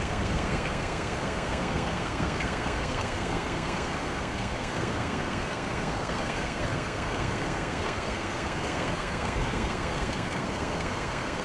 Dekerta, Kraków, Poland - (812 XY) Heavy rain with hailstone
Recording of heavy rain with hailstone.
Recorded with Rode NT4 on Sound Devices MixPre3-II.